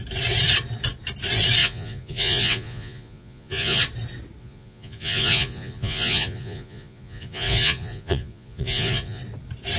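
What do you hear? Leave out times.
Sharpening stone on the guide rod of a Sytools Beast fixed-angle knife sharpener stroked along the edge of a clamped chef's knife.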